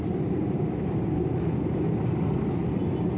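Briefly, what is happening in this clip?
Steady low rumble of street traffic, with engines running nearby.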